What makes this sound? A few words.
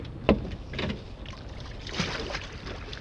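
sailboat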